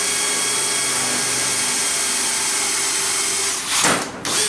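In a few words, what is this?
cordless drill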